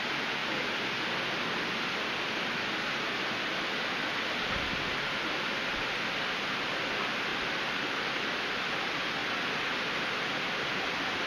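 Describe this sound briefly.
Steady rushing and splashing of aquarium water, the flow from the tanks' filtration running without a break.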